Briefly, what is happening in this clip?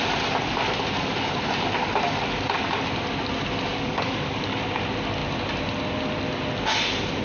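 Concrete mixer truck running, its drum turning while wet concrete slides and splashes down the discharge chute into a wheelbarrow.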